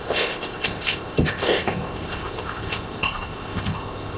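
Noodles being slurped and broth sipped from a ceramic bowl, a few short slurps in the first two seconds. A single light clink of chopsticks against a ceramic bowl a little after three seconds.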